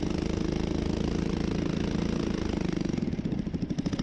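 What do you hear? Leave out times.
A 212cc single-cylinder four-stroke engine driving a motorised kayak, running steadily at high throttle, with water rushing and splashing along the hull.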